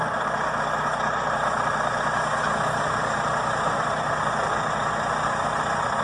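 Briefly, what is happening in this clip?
A chainsaw revved in two runs of about four quick rising-and-falling bursts each while cutting logs, over a diesel truck engine idling steadily.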